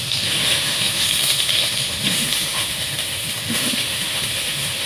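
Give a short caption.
Tempeh sizzling in hot cooking oil: a steady frying hiss with a few brief pops.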